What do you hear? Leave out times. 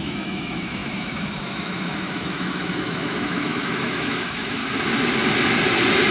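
Small gas turbine of a radio-controlled L-39 Albatros model jet running at taxi power: a high turbine whistle over a steady rush of exhaust.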